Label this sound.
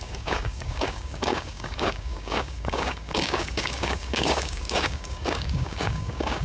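footsteps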